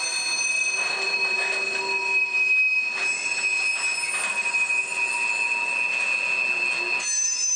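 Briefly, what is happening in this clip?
Covered hopper cars of a CSX freight train rolling past, their steel wheels squealing on the rails in a steady, loud, high-pitched squeal over the continuous rumble of the cars.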